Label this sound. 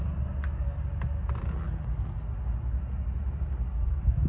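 truck engine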